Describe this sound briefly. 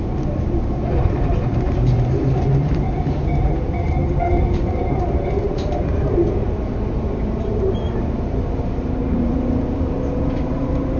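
Running sound heard inside a Tobu 10030-series electric motor car (field-chopper control) as it approaches a station.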